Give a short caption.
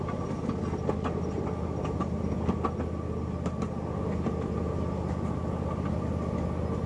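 Miniature passenger train running along its track: a steady rumble with a constant high hum.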